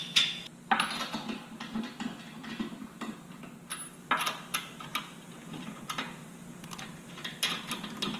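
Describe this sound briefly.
Lug nuts being run onto the wheel studs by hand and snugged with a hand tool: scattered metallic clicks and clinks.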